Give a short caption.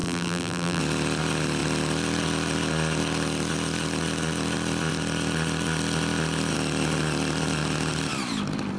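Ching Yee CY80 mini power tiller's small engine running steadily under load as its rotary tines churn red clay.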